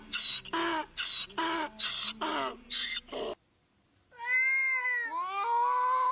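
A donkey braying in a quick run of short, even hee-haw calls, about two a second, that is cut off abruptly; after a short gap, a cat yowls twice in long calls that rise and fall in pitch, the warning yowl of a cat standoff.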